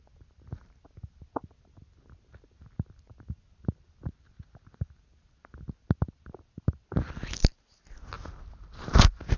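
Upset, bloated stomach gurgling: a run of small popping and clicking gut sounds. Two louder scratchy bursts come in the last few seconds.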